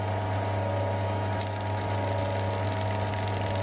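Small metal lathe running, its motor and drive giving a steady low hum with a higher whine as the chuck spins. Light, irregular ticks come in from about half a second in.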